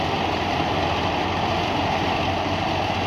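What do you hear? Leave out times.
Tractor-driven wheat thresher working: the Massey Ferguson 265's diesel engine and the thresher's drum and blower run together as one steady, even machine noise while it blows out chaff.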